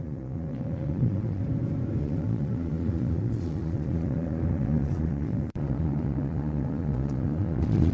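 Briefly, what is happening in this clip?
Inside a moving car.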